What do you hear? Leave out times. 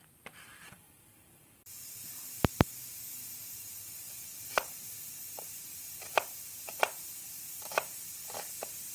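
Chef's knife slicing onion on a wooden cutting board.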